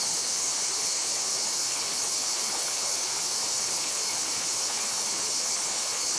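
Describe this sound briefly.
Steady chorus of insects chirring, several high-pitched layers overlapping.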